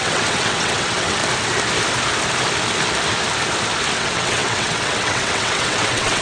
Gutsbezirk Reinhardswald, Deutschland - Steinköhlerpfad Mühlbach01
Gutsbezirk Reinhardswald, Germany, 5 June 2012